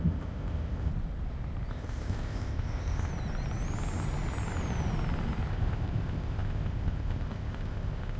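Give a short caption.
Wind rushing over the camera's microphone under an open parachute canopy.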